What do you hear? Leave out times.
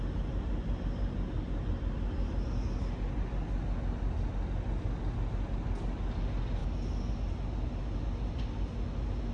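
Steady drone of the ferry's machinery heard from the open deck, with an even low hum running through it and wind rumbling on the microphone.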